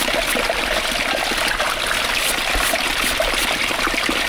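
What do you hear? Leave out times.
Water trickling and running at a trout tank's outlet, with a plastic brush scrubbing the outlet's screen in many small scratchy strokes.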